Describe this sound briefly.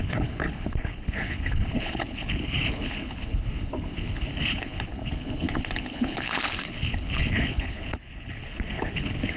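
Wind buffeting the microphone and water rushing along the hull of a Farrier 9AX trimaran sailing fast, with many short knocks of water and spray hitting the boat.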